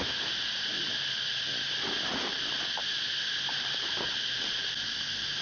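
Steady, loud drone of a chorus of insects, several high buzzing tones held without a break. A few short knocks and rustles sound over it.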